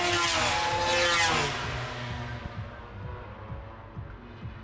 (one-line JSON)
{"title": "Towcester, UK - british motorcycle grand prix 2022 ... moto grand prix ...", "date": "2022-08-06 09:49:00", "description": "british motorcycle grand prix 2022 ... moto grand prix free practice three ... dpa 4060s on t bar on tripod to zoom f6 ... plus the disco ...", "latitude": "52.08", "longitude": "-1.02", "altitude": "158", "timezone": "Europe/London"}